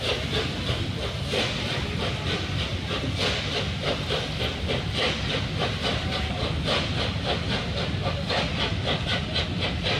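Steam locomotive working a train of coaches away under power, steam hissing, with sharp beats every second or two over the steady rumble of the carriages on the rails.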